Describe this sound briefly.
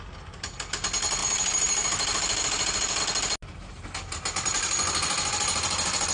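Jackhammer breaking concrete, hammering rapidly in long bursts that stop abruptly a few times.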